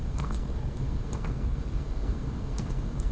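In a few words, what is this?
computer mouse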